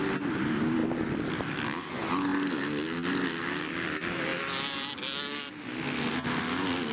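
Racing motorcycle engines revving up and down as the bikes race around the track. About four and a half seconds in, one bike revs sharply up and back down, louder and closer than the rest.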